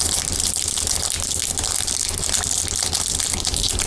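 Clear plastic sleeve crinkling and crackling as a fountain pen is slid and worked out of it, a continuous run of small irregular crackles.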